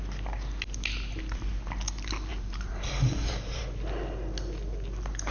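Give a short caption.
A person chewing and biting into crisp fried Indian street snacks, close to the microphone.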